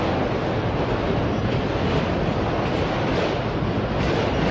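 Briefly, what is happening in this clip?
Freight train cars rolling past on the rails: a loud, steady rumble with faint clacks now and then.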